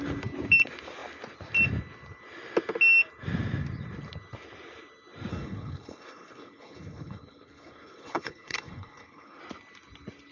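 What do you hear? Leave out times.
Electric unicycle riding over a rocky dirt trail: the hub motor's steady hum runs underneath, with scattered knocks as the tyre hits rocks and roots.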